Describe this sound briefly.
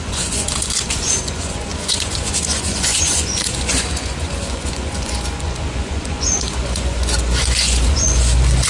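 Irregular sharp clicks and taps of a snakehead fish being cut up with a blade.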